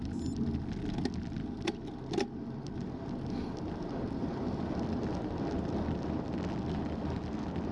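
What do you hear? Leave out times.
Wind rushing over an action camera's microphone on a road bike descending at speed, a steady noisy rush that builds as the bike speeds up past 40 mph.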